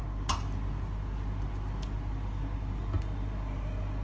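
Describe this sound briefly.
Kitchen tongs tapping and scraping against a stainless steel pot and a cast-iron sizzler plate as cooked chicken pieces are lifted and set down: a few scattered sharp clicks.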